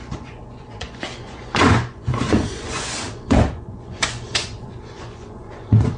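A lid being put back on a beetle-rearing bin: a handful of separate knocks and clunks with light rubbing between, the loudest a sharp knock about three seconds in.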